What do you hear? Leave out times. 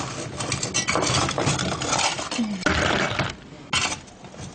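Hard, dry soil clods knocking and scraping against the sides of a plastic bin as they are handled by hand, in an irregular string of clunks and rustles.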